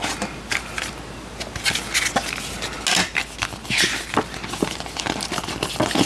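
Paper and thin card rustling and crinkling as a folded paper documentation packet is handled and opened, with irregular light clicks and scrapes; the loudest rustle comes a little before halfway.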